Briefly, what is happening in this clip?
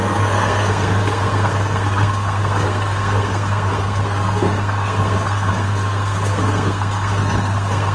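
Wood lathe's electric motor running steadily with a low hum, spinning a wooden spindle held under a bare hand.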